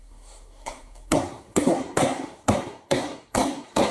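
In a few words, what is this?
hammer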